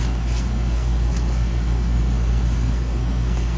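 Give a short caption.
Pages of a handmade paper junk journal being turned and handled: scattered soft paper flicks and rustles.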